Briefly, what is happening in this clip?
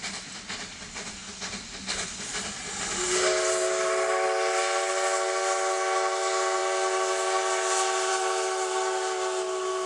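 Train rolling along the rails with wheels clicking over the joints.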